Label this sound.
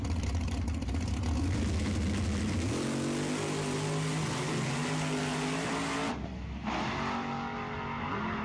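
race car engine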